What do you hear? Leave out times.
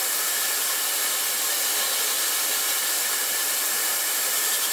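Sandblast cabinet nozzle giving a steady hiss of air and abrasive as it strips blue paint and rust off a pressed-steel toy truck panel.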